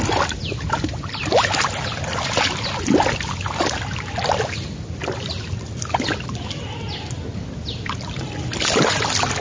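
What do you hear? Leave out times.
Water sloshing and splashing in a shallow muddy puddle as a barefoot person wades and gropes through it with their hands for catfish.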